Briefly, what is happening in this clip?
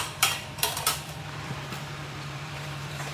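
A small motor's steady low hum.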